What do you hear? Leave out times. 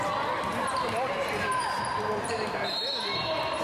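Indoor basketball game: a ball bouncing on the hardwood court and a few short high squeaks typical of sneakers on a gym floor, under a steady hubbub of voices from players and spectators, echoing in the large hall.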